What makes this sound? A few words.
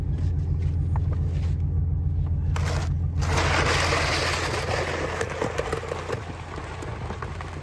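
engine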